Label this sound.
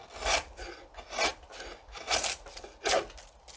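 drawknife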